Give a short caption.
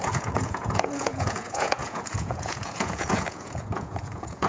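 Crinkling of a plastic bag of Lego pieces being handled and opened, with irregular clicks of plastic bricks being handled and pressed onto a baseplate.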